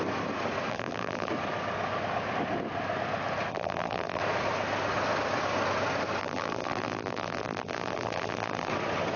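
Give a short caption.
Massey Harris 50 tractor engine idling steadily.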